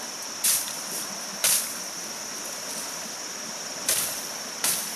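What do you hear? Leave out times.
Steady high-pitched insect drone, with scattered sharp knocks as bamboo is cut.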